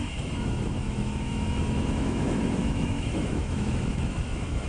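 Moto Guzzi V7 III Stone's 744 cc air-cooled transverse V-twin pulling hard under wide-open acceleration at highway speed, with wind noise over it. The engine note changes twice, near the start and about three seconds in.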